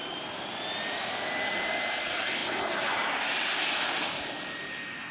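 Radio-controlled model jet's engine whining at high power as the model accelerates along the runway on its takeoff run. The whine rises slightly in pitch over a rushing noise that swells to its loudest about halfway through, then eases off.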